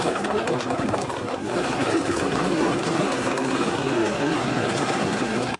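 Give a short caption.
Engine of a restored WWII tracked self-propelled gun running, with a steady engine note over a dense clatter.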